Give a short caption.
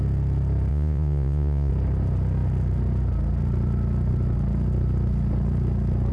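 Side-by-side UTV engine running at low revs while crawling over a muddy, rocky trail, heard from inside the cab.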